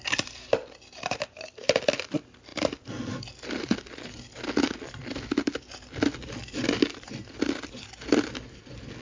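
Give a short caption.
A person chewing and crunching bites of carbonated ice pillow, frozen carbonated drink full of trapped bubbles that makes it crisp and hollow.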